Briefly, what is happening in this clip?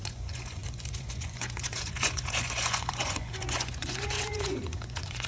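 Small plastic blind-bag wrapper crinkling as it is pulled open by hand, a steady run of quick crackles.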